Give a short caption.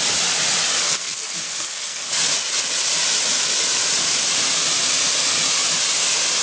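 Sandpaper rubbed by hand over a plastic fender liner in quick, rhythmic back-and-forth strokes.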